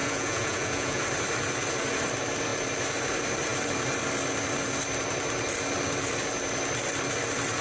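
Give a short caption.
Small belt grinder running while a steel spanner is pressed against the abrasive belt, grinding the metal. Under the steady motor hum and whine, the grinding hiss comes and goes as the steel is touched to the belt and lifted off.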